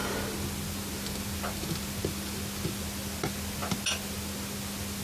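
A few faint ticks, then two sharp clicks about three and a half and four seconds in, over a faint steady electrical hum from the powered thermostat circuit on the bench.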